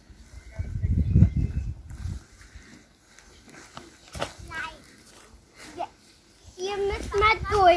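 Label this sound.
child voice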